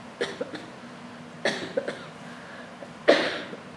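A person coughing a few times, short and sudden, the loudest cough a little over three seconds in.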